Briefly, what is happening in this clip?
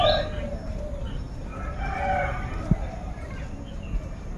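Several birds calling outdoors.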